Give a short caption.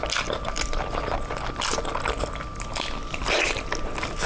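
Close-miked mouth sounds of a person chewing sticky, glazed braised meat, with wet smacks and clicks throughout and a few louder bites. A faint steady high hum runs underneath.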